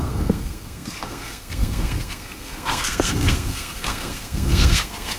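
Handling noise from adjusting the head of a metal boom stand: a sharp click early on, then small knocks and short rustling bursts, the loudest about two and a half and four and a half seconds in.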